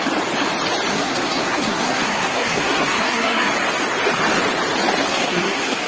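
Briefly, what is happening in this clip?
Muddy floodwater from heavy rainfall rushing and churning along a flooded channel in a steady rush.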